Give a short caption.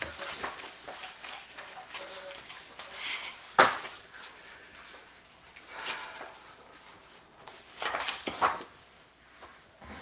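Sheets of paper rustling and pages being turned and handled on a table, in short irregular bursts.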